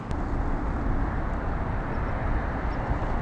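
Steady rushing outdoor noise with a fluttering low rumble, coming in suddenly and growing a little louder under half a second in.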